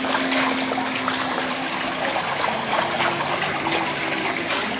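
Steady running and splashing water.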